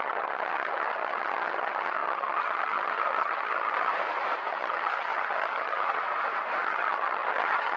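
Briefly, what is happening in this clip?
Steady rushing of wind over the camera's microphone, an even roar that swells only slightly.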